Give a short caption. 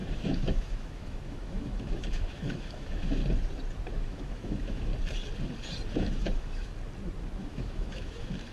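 Surf boat crew rowing together.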